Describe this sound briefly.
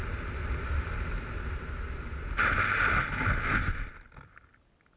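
Small radio-controlled model airplane in flight, heard from a camera on its nose: steady wind rush with heavy buffeting and the drone of its motor.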